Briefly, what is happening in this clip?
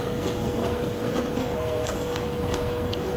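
Close-up mouth sounds of someone eating fresh fruit: irregular wet clicks and smacks while chewing.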